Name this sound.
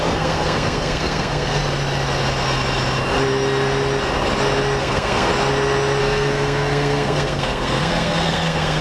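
race car engine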